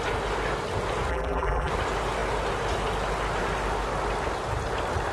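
Steady rush of running water from a garden pond's water feature, an even splashing hiss that neither rises nor falls.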